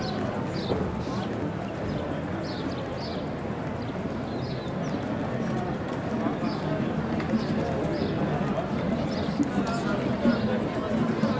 Saint - Aubin - Dupuy, Toulouse, France - Outdoor maket of Saint Aubin
Outdoor maket of Saint Aubin
Dan Rob captation : 18 04 2021
18 April, 10:00